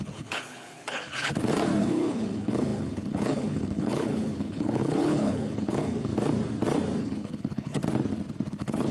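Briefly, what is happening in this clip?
Bajaj Avenger 220's single-cylinder engine running through an aftermarket nickel-bodied custom silencer, revved up and down several times with blips of the throttle.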